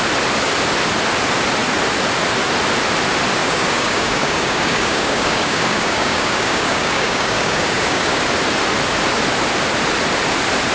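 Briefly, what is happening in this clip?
The Crystal River rushing and tumbling over the falls beside the mill: a steady, unbroken roar of falling water.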